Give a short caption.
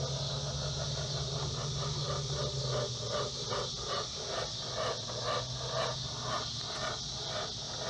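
Homemade smoke machine, converted from a fog machine, buzzing steadily as it pushes smoke into the intake, under a constant high chorus of insects.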